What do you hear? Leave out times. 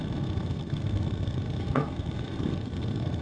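Hands kneading soft potato-and-flour dough in a ceramic bowl, with two sharp knocks on the bowl.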